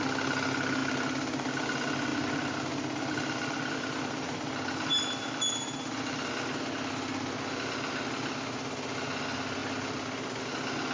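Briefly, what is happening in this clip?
DZ-52 mattress border-tape machine running.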